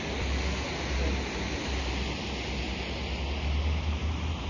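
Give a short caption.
Wind buffeting the microphone: a steady rushing hiss over an uneven low rumble.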